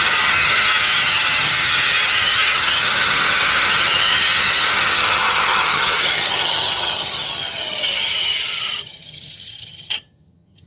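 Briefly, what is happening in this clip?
Handheld electric angle grinder running and cutting small strips of wood, with a high whine over dense grinding noise.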